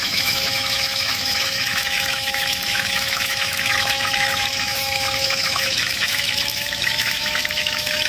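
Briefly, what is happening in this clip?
Green leaves deep-frying in hot oil in an iron kadai: a loud, steady sizzle that runs on as they are stirred with a perforated metal skimmer.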